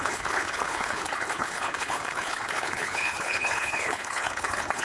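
Audience applauding, a dense patter of many hands clapping. About three seconds in, a single high whistle rises, holds for about a second, and falls away.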